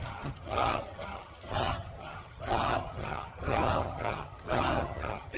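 A group of voices yelling in repeated bursts, about once a second. A heavy low rumble joins in about one and a half seconds in.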